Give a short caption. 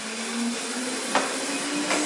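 Konan Railway 7100-series electric train (ex-Tokyu 7000 series) pulling away from the platform: its traction motor whine climbs steadily in pitch as it accelerates, with a few sharp clicks from the wheels over rail joints.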